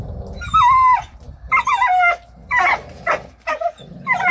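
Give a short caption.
Dogs whining and yipping excitedly while straining against a pulling rope: a run of about seven short, high calls, the first few falling in pitch.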